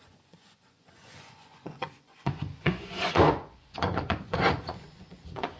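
Wooden knocks and clunks as a 2x4 jig is set into a workbench vise and the vise is screwed tight, with the rattle of the vise handle. They start about two and a half seconds in, and the loudest knock comes about a second later.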